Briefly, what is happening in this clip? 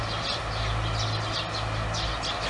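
Barn swallows giving faint, scattered short chirps, a few louder ones now and then, over a steady low hum.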